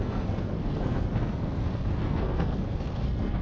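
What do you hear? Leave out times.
Steady wind noise buffeting a helmet-mounted action camera's microphone while riding, mostly a low rumble.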